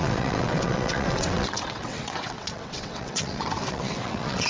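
Stadium crowd murmur between points, with several sharp knocks of a tennis ball on the hard court, the loudest near the end.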